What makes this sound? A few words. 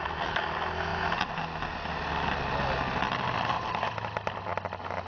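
motorcycle engine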